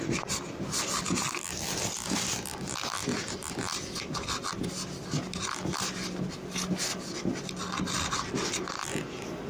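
Footsteps and rustling scrapes of someone walking along the aisle inside a Helsinki metro M200 train car, irregular clicks over a steady low hum in the carriage.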